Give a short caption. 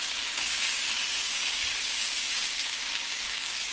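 Marinated lamb chops searing in mustard oil in a hot pan over a high flame: a steady sizzle.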